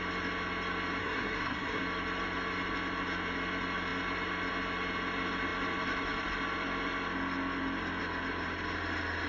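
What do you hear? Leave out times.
Motorcycle engine running steadily at cruising speed, with wind and road noise, heard from a camera mounted on the moving bike.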